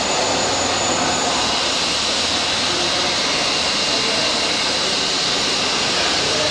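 Jet engine running steadily: a constant rushing noise, with a thin high whine that fades out about a second in.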